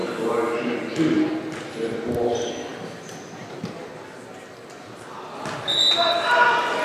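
Indistinct voices of players and crowd echoing in a gym, with a basketball bouncing on the hardwood floor.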